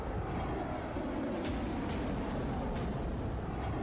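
Rocket liftoff: the engines' exhaust makes a steady, dense rumble, heaviest at the low end, with a few faint sharp crackles.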